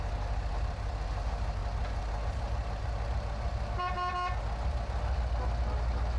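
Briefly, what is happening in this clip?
Heavy diesel truck engines working under load in a tug-of-war between a KrAZ army truck and a KAMAZ dump truck.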